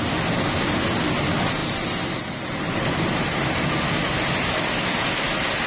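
Open-drive reciprocating refrigeration compressor of an air blast freezer and its electric motor running: a loud, steady machinery noise, with a short rise of hiss about one and a half seconds in.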